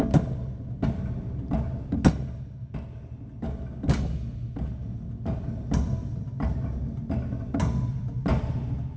Agiofaraggo Canyon Footpath, Festos, Greece - Steel door percussion
The recording was performed at a monastery built at the end of the majestic agiofarago gorge. Inside there is a huge door made out of steel, kind of like a prison cell door, that makes a tremendous sound. I used it as a percussive instrument to make this recording. The recorder was placed on the door.